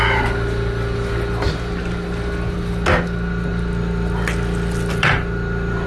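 Thick buffalo chicken dip being scraped out of a metal sheet pan with a spatula onto another tray. Two sharp knocks against the metal baking tray come about two and a half and five seconds in, with a few lighter taps between.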